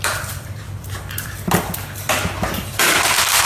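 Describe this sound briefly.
A corgi biting and carrying a plastic water bottle: irregular crinkling and crackling of the plastic, in bursts, over a steady low hum.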